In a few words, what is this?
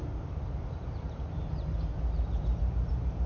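diesel locomotive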